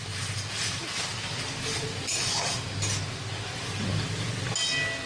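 Metal spatula stirring and scraping onion and garlic paste in an aluminium kadai, with faint sizzling; a few light clicks, then one sharp ringing clink about four seconds in as the spatula is set down against the pan.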